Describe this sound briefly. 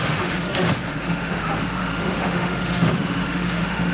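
Case backhoe's diesel engine running steadily under load while its boom works behind a shed, breaking the building apart. Irregular cracks and knocks of splitting wood and plaster sound over the engine.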